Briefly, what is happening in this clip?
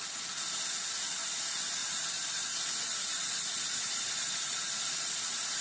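Large vertical band saw running steadily while its blade rips a long wooden slab lengthwise: a constant high whine over a loud hiss.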